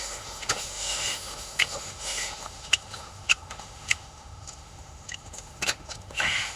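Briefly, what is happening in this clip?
Chopsticks clicking and scraping against a steel cooking pot and bowl while noodles are lifted out, as scattered light clicks and short scrapes.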